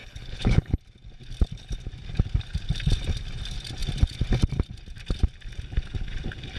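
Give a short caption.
Mountain bike descending a dirt and gravel trail at speed: wind rumbling across the action camera's microphone, tyres rolling over the ground, and the bike rattling and clattering over bumps throughout.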